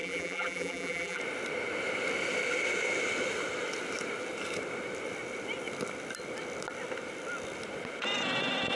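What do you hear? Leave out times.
Surf washing and breaking, swelling and easing, over a steady hum.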